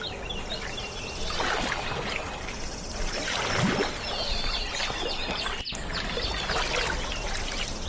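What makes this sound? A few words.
water lapping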